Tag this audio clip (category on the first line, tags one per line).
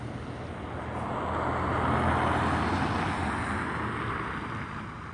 Sound effects > Vehicles
car
engine
vehicle